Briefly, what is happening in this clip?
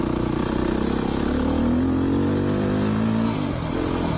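Beta 350 enduro motorcycle's four-stroke single-cylinder engine running under way on a gravel track.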